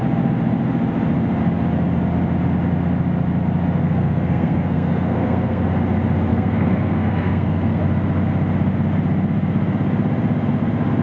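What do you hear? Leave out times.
KiHa 75 diesel railcar running at speed, heard from inside the passenger cabin: a steady diesel engine note under running noise from wheels on continuous welded rail.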